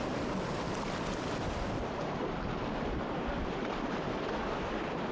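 Steady rushing of whitewater in a river rapid, with wind noise on the microphone.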